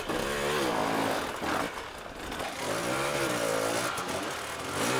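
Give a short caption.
Enduro motorcycle engine revving up and down again and again.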